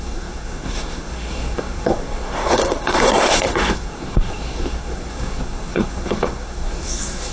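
Knife cutting a ripe chili pepper pod open on a paper plate: scattered clicks and taps of the blade against the plate. A rustle of the plate about three seconds in is followed by a sharp knock, the loudest sound.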